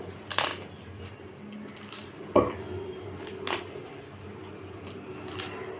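Close-miked eating: wet chewing and mouth noises, with a few sharp smacks or crunches. The loudest comes about two and a half seconds in, with quieter ones about a second and a quarter in and three and a half seconds in.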